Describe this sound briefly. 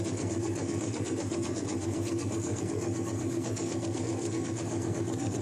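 GSL-series plastic granulator running steadily while grinding polypropylene sack twine.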